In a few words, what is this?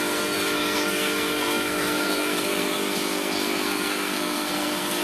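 machine hum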